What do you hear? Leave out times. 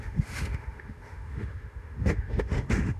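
Handling noise of a rubber RC truck tire and plastic wheel being turned over in the hands: irregular rustling and scrapes.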